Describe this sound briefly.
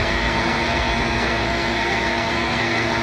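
Diesel fuel dispenser pump running with a steady hum while it delivers fuel into a tank.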